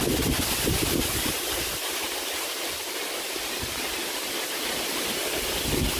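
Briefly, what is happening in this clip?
Wind buffeting the microphone in uneven gusts, with low rumbling that swells and fades.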